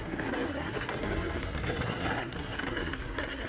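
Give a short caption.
Rockrider mountain bike rolling over a rocky dirt singletrack: the tyres crunch over stones and the bike rattles and knocks over the bumps without letup.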